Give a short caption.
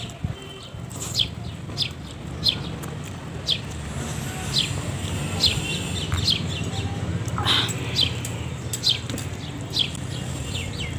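Small birds chirping in quick, irregular calls, with now and then a longer rising or curving call, over a steady low background rumble.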